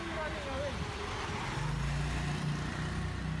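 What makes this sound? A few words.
vehicle engine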